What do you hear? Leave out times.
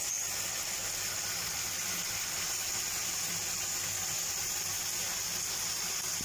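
Steady, even hiss, strongest in the high range.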